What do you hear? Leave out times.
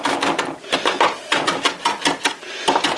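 Kitchen knife finely chopping fresh cilantro on a wooden cutting board.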